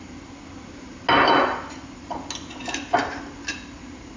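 Metal fork knocking and clinking against a glass baking dish while mixing a runny egg and yogurt batter: one louder knock about a second in, then a few lighter clinks.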